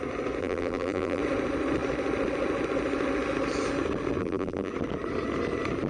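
Small autonomous RC rover driving, heard from its own onboard camera: a steady drivetrain hum with tyre and chassis rattle as it runs over pavement and dirt.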